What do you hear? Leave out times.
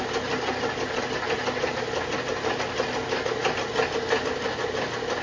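Milling machine spindle turning a 14-inch PCD flycutter at about 600 RPM, taking a light facing cut across an aluminum Subaru engine block deck: a loud, steady machine drone with a fast regular texture, over the steady hum of the rotary phase converter that powers the mill.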